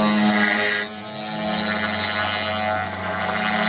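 DIY CNC router cutting wood: the spindle runs with a steady hum while the axis motors whine and shift in pitch as the gantry moves. The cutting noise drops away briefly about a second in.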